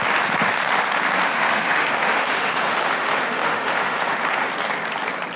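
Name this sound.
applause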